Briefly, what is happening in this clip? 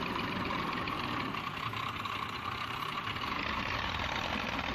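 Massey Ferguson 240 tractor's diesel engine running under load as it moves a loaded trolley.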